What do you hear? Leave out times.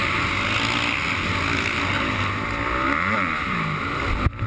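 Dirt bike engine revving up and down again and again as the bike races around a dirt track, with wind noise on the microphone. A few brief, sudden drops in loudness break the engine sound.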